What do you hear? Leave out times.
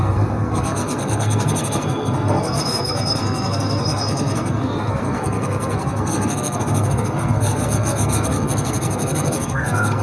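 Charcoal pencil scratching and rubbing across drawing paper in steady shading strokes.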